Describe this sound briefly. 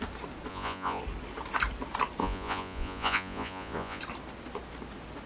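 Close-up eating sounds: chewing and biting, with scattered light clicks of wooden chopsticks against a nonstick frying pan and a plate.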